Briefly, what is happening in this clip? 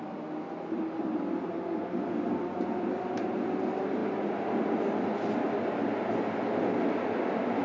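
JR Kyushu 103 series 1500 electric train's traction motors and gearing whining under running noise, heard from inside the motor car as the train accelerates. The whine rises slowly in pitch.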